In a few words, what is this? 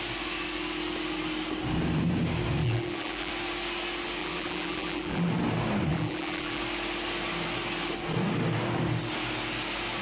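carpet cleaner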